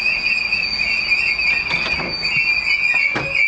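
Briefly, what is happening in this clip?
Test train with Network Rail driving trailer 9708 rolling slowly past with a steady, high metallic wheel squeal that wavers in pitch.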